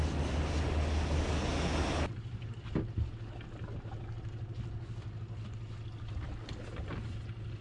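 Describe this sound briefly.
Outboard motor running under way, with rushing wake water and wind noise and a strong low hum.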